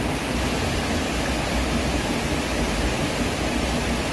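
Steady rushing noise with no clear events, heaviest in the low end, cutting off abruptly to dead silence near the end.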